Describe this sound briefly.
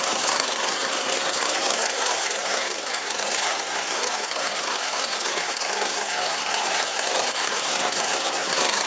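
Tiny gasoline model engine, 3/8-inch bore and 1/2-inch stroke, running fast and steady as it drives a garden-railway locomotive.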